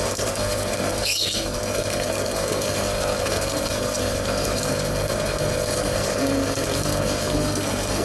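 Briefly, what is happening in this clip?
Water running and splashing steadily into a small tarpaulin fish pond, with a steady low hum underneath. Five short, sharp high-pitched sounds stand out.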